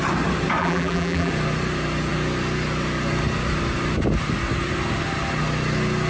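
Hydraulic grain-bin jacks raising the steel bin shell, their hydraulic power unit running with a steady low hum. A short thump comes about three and a half seconds in.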